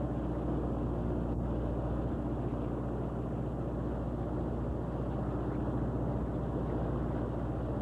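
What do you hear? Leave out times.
Fishing boat's engine running in a steady low drone, mixed with wind and sea noise on the microphone.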